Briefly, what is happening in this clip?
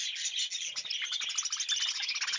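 A large flock of budgerigars chattering without a break, a dense mass of many overlapping high chirps and squawks.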